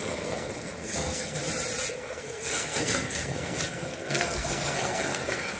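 Battery-powered light-up toy race cars running along a flexible plastic Magic Tracks track: a small electric motor whirring with a rattly hiss that swells a few times.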